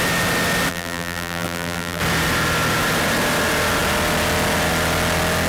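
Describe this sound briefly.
Honda Varadero's V-twin engine running on the move, its pitch rising and falling with the throttle, over a steady rush of wind noise.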